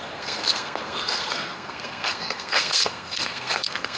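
Footsteps crunching on a thin layer of snow and dry leaves, with a few sharper crunches in the last second or so.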